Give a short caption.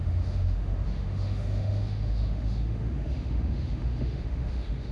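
Outdoor ambience: a steady low rumble, with quick high chirps repeating through most of it.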